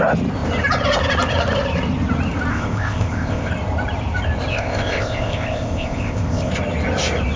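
Merriam's wild turkeys calling in a flock: a string of many short, quick calls with gobbling, loudest just after the start and again about six and a half seconds in.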